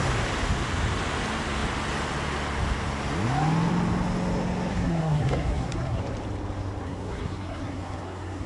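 Motorboat engine running at speed across open water, its note rising and then falling away midway, under heavy wind rush on the microphone.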